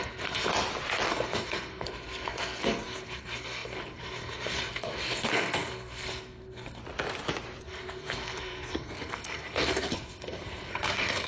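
Brown paper bag crinkling, rustling and tearing in irregular bursts of crackles as a small dog bites and tugs at it.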